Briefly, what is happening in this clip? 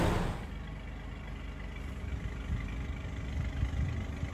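SHERP's Kubota diesel engine running as the vehicle drives off-road, its revs rising and falling.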